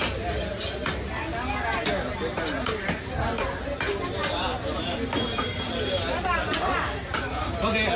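A large heavy knife chopping through fish on a wooden log chopping block, with sharp irregular chops roughly once a second. Voices chatter in the background.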